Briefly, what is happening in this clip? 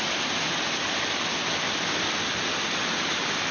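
Waterfall pouring down over rocks: a steady, unbroken rush of water with a bright hiss.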